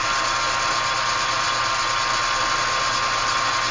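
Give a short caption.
South Bend lathe running under power, the spinning four-jaw chuck and gearing giving a steady mechanical whine with a low hum beneath.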